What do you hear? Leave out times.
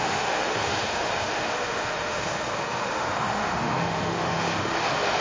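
Heavy freight rolling slowly past.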